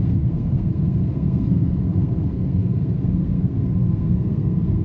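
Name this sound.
jet engine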